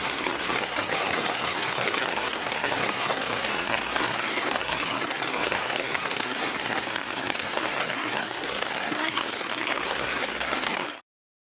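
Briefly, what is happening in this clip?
Rain falling hard on a tent, heard from inside the tent.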